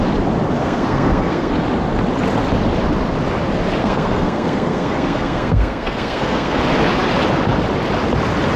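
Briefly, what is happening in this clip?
Whitewater river rapids rushing and churning around a kayak, with wind buffeting the microphone.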